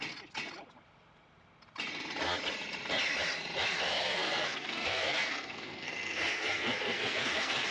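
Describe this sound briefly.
A few short rasping pulls.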